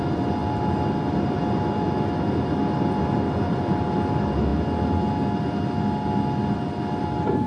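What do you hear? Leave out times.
Boeing 787 Dreamliner cabin noise during the climb after takeoff: a loud, steady rush of jet engines and airflow, with a steady whine over it.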